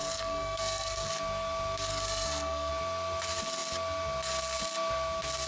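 Electric arc welding on steel nuts, the arc crackling in about six short bursts roughly a second apart as the rod is struck again and again to tack the nuts together. A steady whine runs underneath.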